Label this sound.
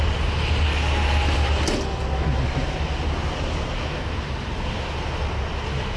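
vehicle engine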